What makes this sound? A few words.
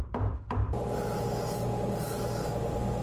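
file and drill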